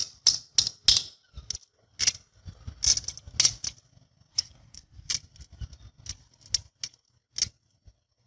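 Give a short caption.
Sharp metallic clicks of small steel screws snapping onto the tip of a freshly magnetized screwdriver and tapping against a sheet-metal tray.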